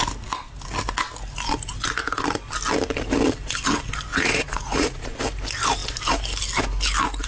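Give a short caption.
Frosty white carbonated ice being bitten and chewed close to a microphone.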